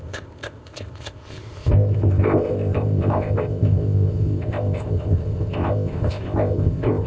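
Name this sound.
washing machine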